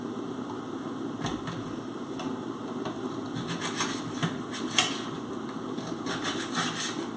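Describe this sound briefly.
Irregular clicks, taps and knocks of a knife and dishes as vegetables are handled and cut at a kitchen sink, over a steady low hum.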